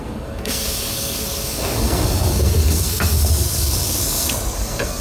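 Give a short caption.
Compressed air hissing from a Class 156 Sprinter diesel train's air-operated passenger doors at a station stop.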